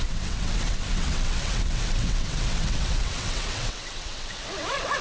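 Wind buffeting the microphone: a loud low rumble with a rushing hiss that eases off about four seconds in. A faint warbling sound comes in near the end.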